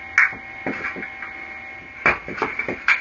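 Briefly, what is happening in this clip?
Hand work on an aluminium aircraft spar on a workbench: scattered clicks and taps of small metal parts and tools.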